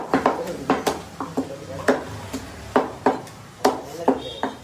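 A heavy butcher's cleaver chopping mutton into small pieces on a wooden log chopping block. The chops come quickly and unevenly, about three a second, with short pauses between runs.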